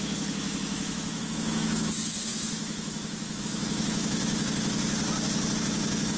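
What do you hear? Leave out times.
Air spray gun hissing as it sprays paint onto a vehicle's side panels, over a steady machine hum.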